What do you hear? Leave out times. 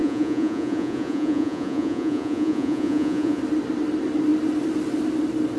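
Electric fan running steadily: a constant low hum over a rush of air.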